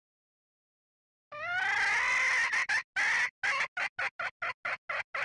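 Red junglefowl hen calling, the lure call used to draw in cocks. About one and a half seconds in, one long call rises in pitch, then a fast run of short clucks follows, about four or five a second.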